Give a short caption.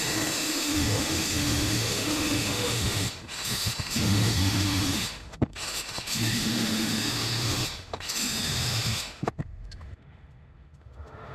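Angle grinder cutting a steel flat bar.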